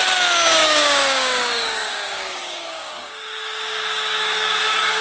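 Bosch handheld router spinning down after being switched off, its whine falling steadily in pitch over about three seconds. A router then runs at a steady speed from about three seconds in, a quieter even hum.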